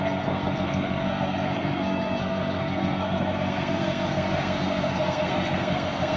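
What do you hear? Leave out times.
New Holland 480 tractor's diesel engine running, turning a wheat thresher through its PTO shaft.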